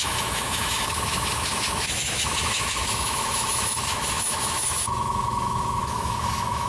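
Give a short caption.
Gravity-feed airbrush spraying top coat: a hiss of air that swells and eases unevenly as the trigger is worked, over a steady whine.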